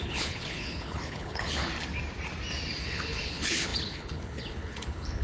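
Background noise with faint bird chirps and a few scattered clicks or knocks; the loudest knock comes about three and a half seconds in.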